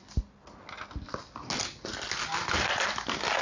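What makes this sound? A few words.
plastic wrap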